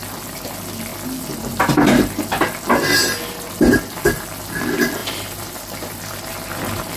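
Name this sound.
wooden spoon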